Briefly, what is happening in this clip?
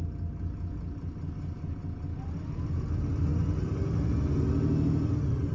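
VDL SB200/Wright Pulsar single-deck bus heard from inside the saloon: the engine and drivetrain drone steadily.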